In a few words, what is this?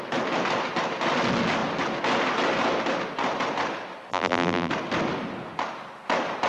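firecracker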